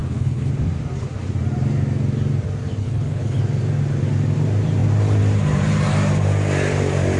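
A motor vehicle engine running with a steady low hum, growing louder about five and a half seconds in and fading again near the end.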